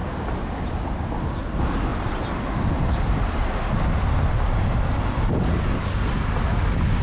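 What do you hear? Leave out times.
Street ambience of passing traffic.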